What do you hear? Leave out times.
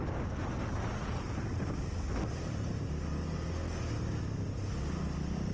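Single-cylinder off-road motorcycle engine running under way, the revs rising and falling, over a steady rush of wind and spray noise; the sound jumps to full loudness a moment in.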